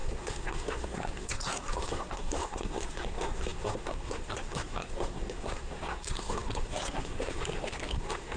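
Close-miked chewing of thick-sliced raw trout sashimi: a dense, uneven run of small mouth clicks and smacks.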